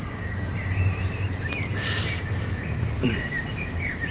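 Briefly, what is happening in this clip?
Outdoor city ambience: a low steady rumble under small birds chirping here and there.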